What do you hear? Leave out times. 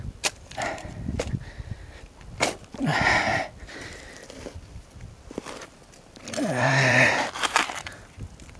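A steel shovel digging into hard, stony soil.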